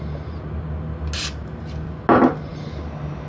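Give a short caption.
Metal lathe chuck parts handled on a wooden workbench: two short, faint hissy rustles.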